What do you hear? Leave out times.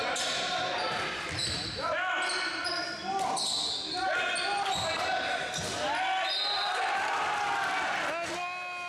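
Basketball game in play in an echoing school gym: the ball bouncing on the hardwood floor, sneakers squeaking, and players and spectators shouting.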